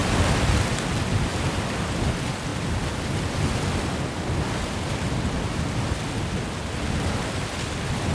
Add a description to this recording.
record by: Alexandros Hadjitimotheou